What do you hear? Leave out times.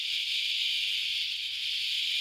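Periodical cicadas (17-year, Brood X) chorusing.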